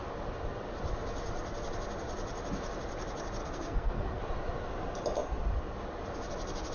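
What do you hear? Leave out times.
Small brush scrubbing the freshly cleared IC pads of an iPhone 8 logic board.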